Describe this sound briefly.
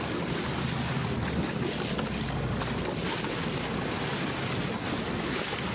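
Sea water rushing and churning alongside a moving boat, with strong wind buffeting the microphone and a steady low drone of the boat's engine underneath.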